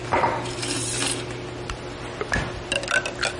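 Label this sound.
stirring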